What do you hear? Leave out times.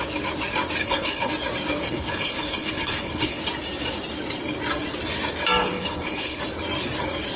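A wire whisk stirring a hot milk and lime-gelatin mixture in an enamelled cast-iron pot: a soft, steady, rapid scraping and swishing.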